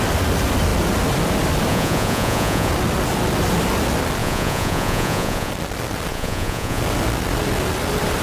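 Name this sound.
static noise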